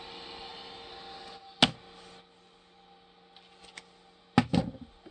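Low steady hum of the enclosed CoreXY 3D printer after its print, a single sharp click about two seconds in, then quieter, with a short clatter of knocks near the end.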